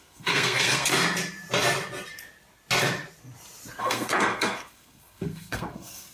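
Rabbit skin and fur being ripped off the carcass after the skin was loosened with compressed air: a series of five or six short rasping tears.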